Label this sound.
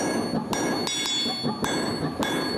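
hammer on anvil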